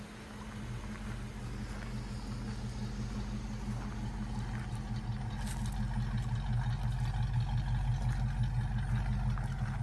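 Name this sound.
car engine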